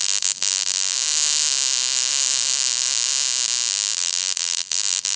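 High-voltage arc jumping across a circuit-board spark gap, driven by a small 3 V to 3000 V step-up module, making a steady hissing buzz. It cuts out briefly about half a second in and twice more near the end.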